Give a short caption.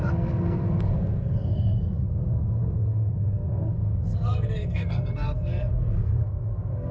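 Ford GT's twin-turbo V6 heard from inside the cabin at full race pace, its pitch climbing again and again as it is driven hard up through the gears.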